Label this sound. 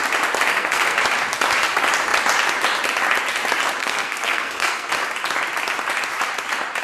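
applause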